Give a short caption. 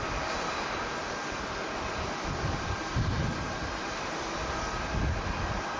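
Jet engines of a StarFlyer Airbus A320 running as it lands and rolls out, a steady roar with a faint high whine. Strong wind buffets the microphone in irregular low rumbles.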